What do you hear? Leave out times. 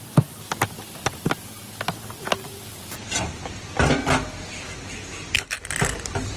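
An aluminium Asahi Super Dry full-open beer can being handled on a stainless steel camp table: a series of sharp metallic clicks and taps as it is set down and its lid is pried up and pulled off.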